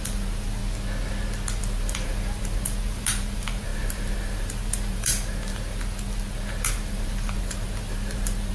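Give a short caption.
Four-wheel combination padlock being decoded by shackle pull: its number wheels are turned under tension, giving about a dozen small sharp clicks at irregular intervals.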